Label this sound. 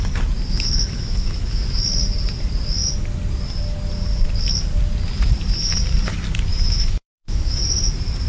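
insects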